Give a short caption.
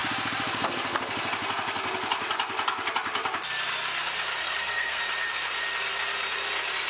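Honda petrol engine of an Altai-007A edging saw running steadily at speed.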